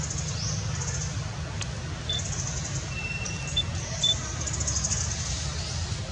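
Forest ambience: a steady low rumble under a pulsing high insect buzz, with three short high chirps between about two and four seconds in.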